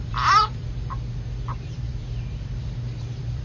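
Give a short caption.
An animal calling over and over.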